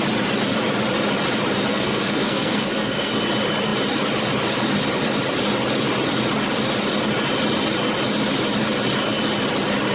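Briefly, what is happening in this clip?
Jet Provost's Viper turbojet engine and airflow heard from inside the cockpit in steady cruise: a loud, even rush with a faint high turbine whine over it.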